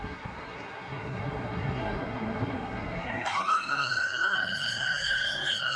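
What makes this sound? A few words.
fire engine siren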